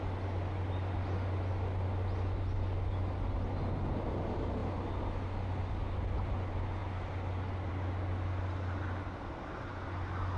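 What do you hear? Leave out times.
Steam train passing.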